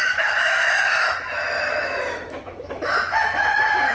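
Rooster crowing: one long, loud crow right at the start, then a second crow beginning about three seconds in.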